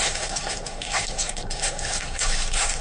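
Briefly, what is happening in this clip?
Foil card-pack wrapping crinkling and being torn open by gloved hands.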